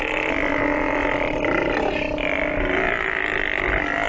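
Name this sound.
sea lion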